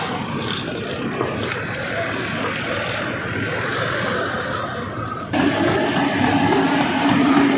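Outdoor street noise with motorbike traffic and a few sharp knocks. About five and a half seconds in it cuts abruptly to a louder, steady droning hum.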